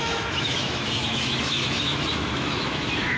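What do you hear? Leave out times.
Outdoor ambience: birds chirping over a steady background of distant traffic.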